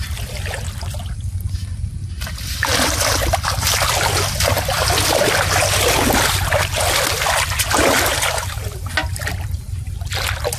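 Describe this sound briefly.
Shallow pond water splashing, sloshing and pouring in repeated bouts as a large aluminium pot is dipped, swung through it and emptied, with short pauses between bouts. A steady low rumble runs underneath.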